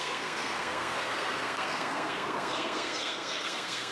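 Outdoor night ambience by a road: a steady hiss of background noise, joined about halfway through by a run of short, high chirps repeating several times a second.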